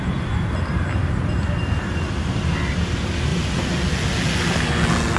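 Electric motor and propeller of a foam RC Mustang plane buzzing as it flies past close overhead, growing louder to a peak about five seconds in and then falling away. A steady low rumble runs underneath, with a single click just after the peak.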